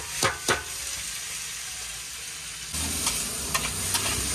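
Chopped onion and tomato sizzling on a large flat griddle (tawa), with a metal spatula striking the griddle three times in the first second and scraping it again a few times from about three seconds in.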